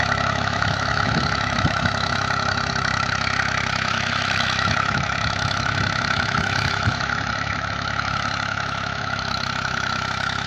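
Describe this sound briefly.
Massey Ferguson 240 tractor's three-cylinder Perkins diesel engine running steadily under load while pulling an 11-tine cultivator through the soil. It fades gradually as the tractor moves away.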